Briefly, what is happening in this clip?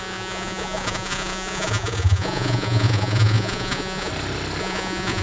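A 250 cc three-wheeler's single-cylinder engine idling with rapid, even beats.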